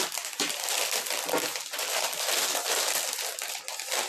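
Clear polypropylene plastic bag crinkling and crackling irregularly as a folded crochet rug is pushed into it and the bag is handled and smoothed.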